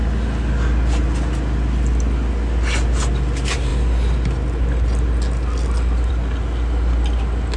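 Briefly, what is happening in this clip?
Steady low rumble, with a few short clicks and taps scattered through it.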